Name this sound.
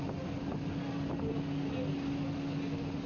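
laundry machinery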